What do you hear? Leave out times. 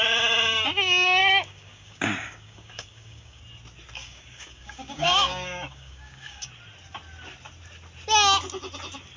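Goat bleating.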